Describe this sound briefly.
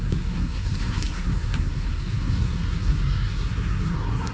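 Wind buffeting the microphone: a low, uneven rumble with a few faint ticks.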